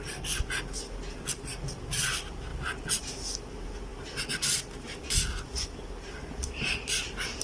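Felt-tip marker drawing short strokes on paper: faint, irregular scratching, with a soft low bump near the end.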